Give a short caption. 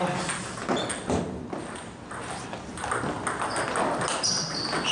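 Table tennis ball clicking off bats and table during a rally.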